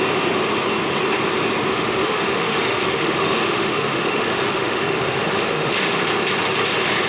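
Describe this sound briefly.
CAT Lexion combine harvesting corn.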